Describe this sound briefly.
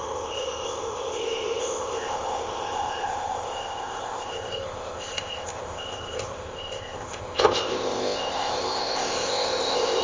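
Reversing alarm beeping at an even rate over a combine harvester's running engine.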